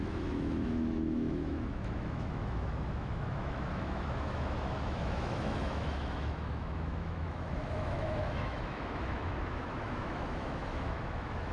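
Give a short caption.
Steady road traffic on a busy city boulevard: cars and buses running past with a continuous low rumble.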